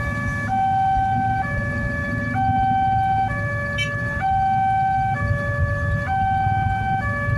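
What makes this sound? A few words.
level-crossing alarm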